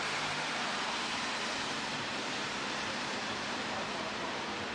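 Steady hiss of rain and tyres on a wet city road, with a light truck's engine passing during the first second.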